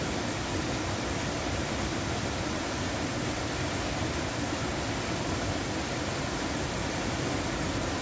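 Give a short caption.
Water spilling over a low log dam and rushing over the rocks below, a steady, even rush.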